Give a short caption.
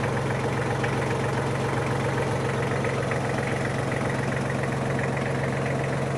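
Iseki Geas AT33 tractor's diesel engine idling steadily at about 1,000 rpm.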